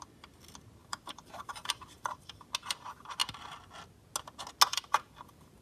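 Irregular small clicks and taps as a hand works the small upper filter of a JF011E CVT onto its shaft inside the transmission housing, feeling it into place.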